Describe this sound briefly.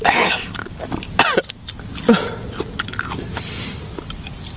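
A man gagging and coughing on a mouthful of raw roadkill squirrel.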